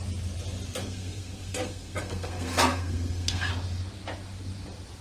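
Ghughra pastries deep-frying in ghee on a low flame: a soft sizzle with scattered sharp pops, roughly one every half second to a second.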